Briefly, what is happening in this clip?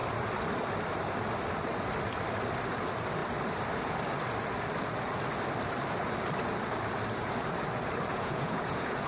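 Waterfall and stream: falling water rushing steadily over rocks, an even wash of noise without breaks.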